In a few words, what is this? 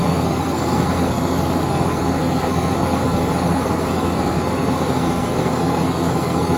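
sawmill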